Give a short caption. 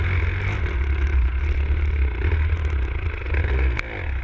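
Enduro dirt bike engine being ridden hard off-road, revving up and down continuously through the gears.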